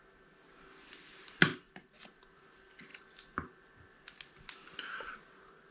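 Trading cards in hard plastic holders being handled and set down: a string of sharp clicks and taps, the loudest about one and a half seconds in, and a brief scraping slide near the end.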